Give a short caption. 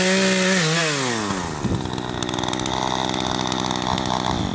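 Two-stroke gas chainsaw idling.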